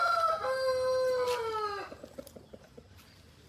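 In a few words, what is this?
rooster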